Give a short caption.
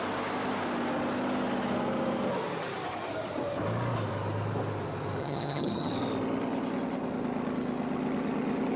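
Heavy off-road trial trucks' diesel engines working hard under load, revving up and down as they climb steep dirt banks.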